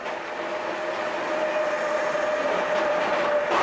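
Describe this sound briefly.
A Bombardier Traxx electric locomotive hauling a container train passes close.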